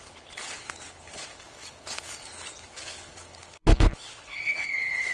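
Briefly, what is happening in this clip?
Footsteps through dry leaves and undergrowth, with irregular crackling and rustling of brush.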